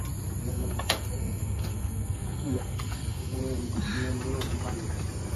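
Steady high-pitched insect chirring, a cricket-like chorus, with faint distant voices and a few light clicks.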